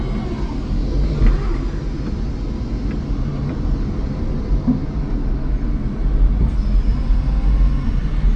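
5-ton electric forklift at work: a steady low rumble from the truck and its mast, with a faint high motor whine over it.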